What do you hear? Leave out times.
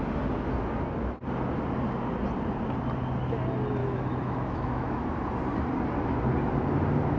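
City street traffic: cars running and passing along a busy road, with a steady low engine hum in the first part.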